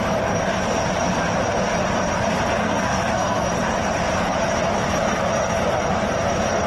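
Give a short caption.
Jetfoil's gas turbines running at cruise: a steady rushing noise with a thin, high, steady whine over it.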